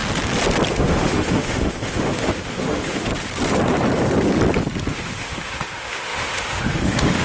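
Wind buffeting the camera microphone: an uneven low rumble that swells and dips, with a faint hiss above it.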